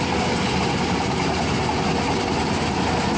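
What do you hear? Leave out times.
Fieldking crawler combine harvester running steadily while harvesting rice, a constant engine and machinery drone.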